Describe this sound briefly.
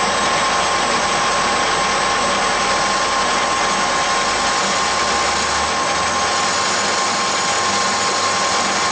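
Small metal lathe running at 500 RPM.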